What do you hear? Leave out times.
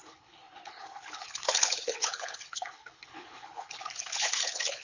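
Hands crumbling and squeezing lumps of clay and soil into a basin of water: separate wet crumbles, squelches and drips.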